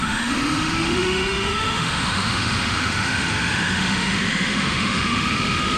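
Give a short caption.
Speed-run RC car heard from onboard as it accelerates at speed: its electric drive whines.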